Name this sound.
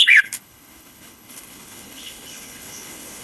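bulbul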